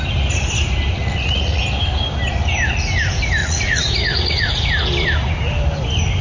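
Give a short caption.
Songbirds singing.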